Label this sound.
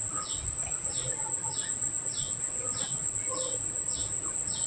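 chirping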